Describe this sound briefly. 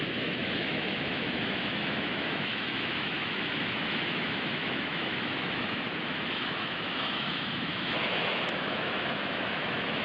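Ocean surf breaking and washing up a sandy beach: a steady rushing noise with no let-up.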